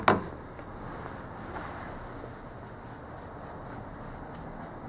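A smartphone handled and set down on a wooden tabletop: a small click, then a sharper knock about a third of a second in, followed by faint room hiss.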